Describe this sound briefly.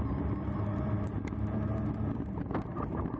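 Electric RC car (JLB Cheetah 4WD with brushless motor) running flat out over dirt and grass, its motor whine rising and falling in pitch with the throttle, over a constant rumble and scrape from the wheels and the ride-along camera mount.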